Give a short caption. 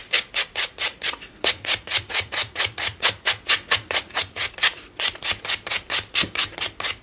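Nail buffer block rubbed back and forth over polygel nails, buffing them smooth after e-filing.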